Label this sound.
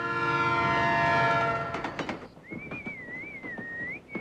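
train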